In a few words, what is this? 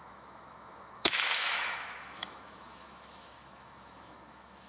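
rifle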